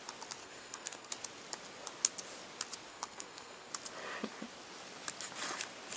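Typing on a laptop keyboard: short, irregular key clicks, a few a second, with brief pauses between runs.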